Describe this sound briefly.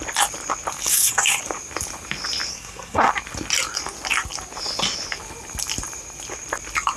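Close-up sounds of a person eating rice with dal and mashed vegetables by hand: chewing with irregular wet mouth clicks.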